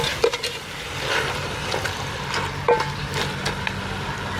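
Wooden spoon stirring and mixing chicken pieces in a thick curry paste in a large aluminium pot, with a few sharp knocks of the wood against the metal pot wall, the loudest about half a second and two and a half seconds in.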